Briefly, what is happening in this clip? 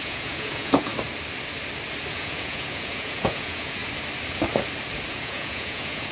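Steady rushing of a small waterfall, with a few short knocks of a shovel blade digging into dry, stony earth.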